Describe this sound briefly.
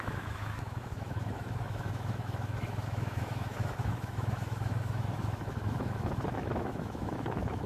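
Yamaha FZ25's single-cylinder engine running steadily while the motorcycle cruises, with a low hum under heavy wind rush on the microphone.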